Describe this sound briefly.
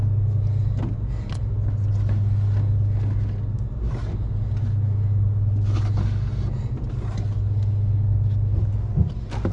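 Plastic sports-drink bottles being handled and set onto a metal store shelf, a string of short clacks and rustles.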